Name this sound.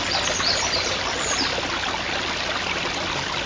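stream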